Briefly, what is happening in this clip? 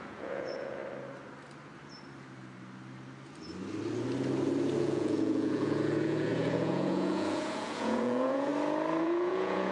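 2013 Aston Martin Vanquish's V12 engine running at low revs as the car rolls closer, growing steadily louder.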